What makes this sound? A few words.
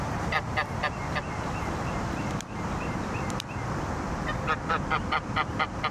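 goose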